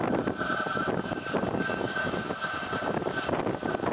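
A Boeing C-17 Globemaster III's four Pratt & Whitney F117 turbofans running at taxi power as the jet taxis: a steady jet rumble with a high whine held on one pitch.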